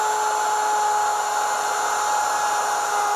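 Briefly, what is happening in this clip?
Electric plunge router switched on, its motor spinning up quickly to a steady high whine and running while the bit cuts a quarter-inch rabbet along the edge of a board.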